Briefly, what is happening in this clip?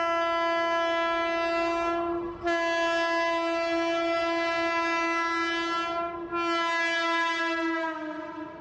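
A WAG-12B electric freight locomotive's air horn sounds three long blasts.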